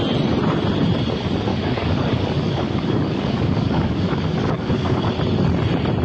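Steady wind rush buffeting the microphone of a moving motor scooter, with vehicle and road noise underneath.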